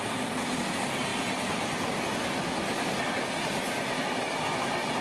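Indian Railways passenger train coaches passing close by: the wheels run on the rails with a steady, loud rattle and rumble.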